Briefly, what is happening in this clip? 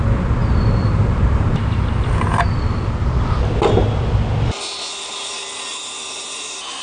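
A low background rumble with a couple of sharp clicks while a 2x6 board is measured and marked.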